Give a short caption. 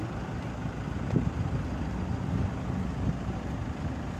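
Roadside outdoor ambience: a steady low rumble with irregular low thumps and no distinct event.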